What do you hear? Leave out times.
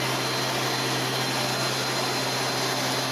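Panasonic MC-CG885 canister vacuum cleaner running steadily, its floor nozzle pushed over carpet. The motor holds an even whir with a faint constant high whine.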